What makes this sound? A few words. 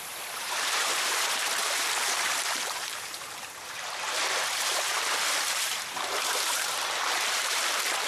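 river water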